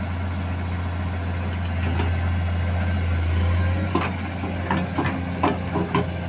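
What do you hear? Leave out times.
Komatsu PC210 hydraulic excavator's diesel engine running steadily under load while it loads rock into a steel dump truck.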